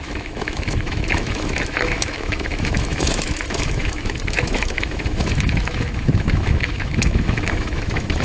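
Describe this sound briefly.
Mountain bike tyres rolling fast over a loose gravel track, giving a continuous crackling crunch with small rattles from the bike, over a low rumble of wind on the microphone.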